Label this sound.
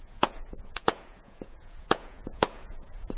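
fireworks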